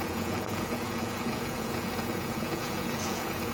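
Wood fire burning in a rocket heater's open feed tube: a steady rush of draft air pulled in through the door, with a single sharp crackle a little under half a second in.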